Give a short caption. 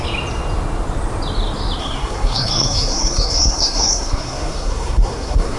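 Woodland birds singing.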